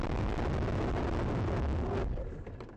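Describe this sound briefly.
Loud, continuous rumbling noise of a car crash as the dashcam, knocked from its mount, lies inside the crashing car.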